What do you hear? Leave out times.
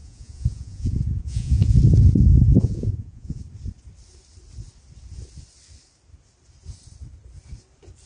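A plastic tarp bundle of dry plant debris being gathered up and handled.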